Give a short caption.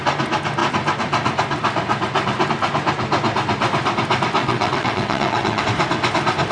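ALCO 2-8-0 Consolidation steam locomotive No. 60 running past with rapid, steady exhaust chuffs.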